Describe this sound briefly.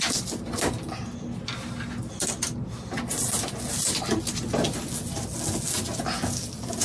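Scattered light clicks and taps as chrome and plastic shower-faucet handle parts are unscrewed and pulled off the valve stems: a handle, its trim and the little rings.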